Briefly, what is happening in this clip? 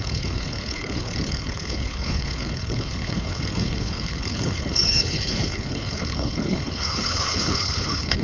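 Wind buffeting the microphone of a bicycle-mounted camera while riding, a steady low rumble mixed with road and tyre noise.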